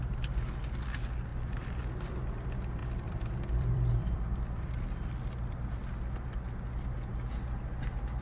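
Steady low hum of a car heard from inside the cabin, its engine and climate fan running while parked. About halfway through comes a short, low hummed sound, and there are a few faint clicks early on.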